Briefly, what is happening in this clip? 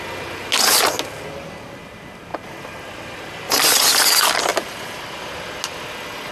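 A car tyre rolling over and crushing a series of objects on asphalt, in separate bouts.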